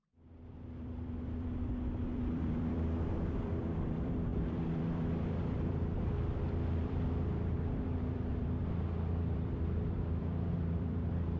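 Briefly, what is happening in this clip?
Sea-Doo RXT-X 300 personal watercraft running underway, its supercharged three-cylinder Rotax engine droning steadily over the rush of its wake and wind on the microphone.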